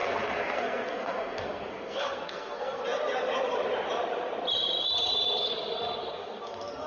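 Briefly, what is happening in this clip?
Indoor basketball game sound in a reverberant sports hall: a basketball bouncing on the hardwood court, with voices of players and the bench calling out.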